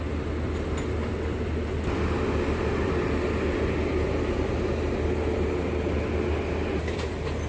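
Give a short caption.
WAP-7 electric locomotive standing at the platform with a steady low hum. An electric suburban train passes on a neighbouring track.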